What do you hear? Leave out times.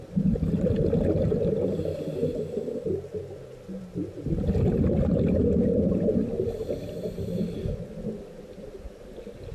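Underwater sound picked up through an underwater camera.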